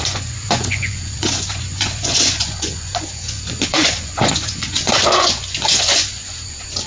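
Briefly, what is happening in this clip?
Repeated chops of a long-poled dodos chisel blade jabbing into the bases of oil palm fronds, each cut a sharp knock mixed with the rustle and swish of stiff palm fronds, coming in irregular bunches.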